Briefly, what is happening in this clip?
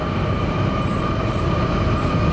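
A train approaching, growing steadily louder.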